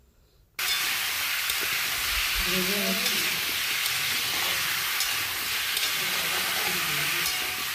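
Small potatoes sizzling steadily as they fry in oil in a kadai, stirred now and then with a spatula. The sizzling starts suddenly just under a second in.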